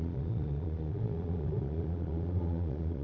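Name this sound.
race car engine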